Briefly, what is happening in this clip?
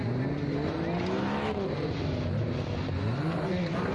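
Off-road jeep's engine revving hard under load on a steep dirt climb, its pitch rising and falling over and over.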